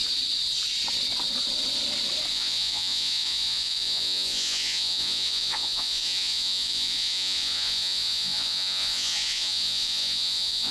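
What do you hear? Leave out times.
Rainforest insect chorus: a loud, steady, high-pitched drone.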